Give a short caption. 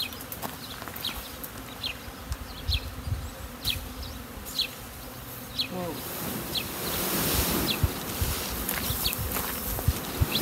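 Honeybee swarm buzzing faintly, with single bees droning past close by now and then, their pitch sliding as they pass.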